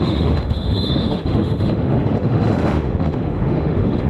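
Wind buffeting the camcorder's microphone, a steady low rumble. A faint, high trilling tone pulses about six times a second during the first two seconds.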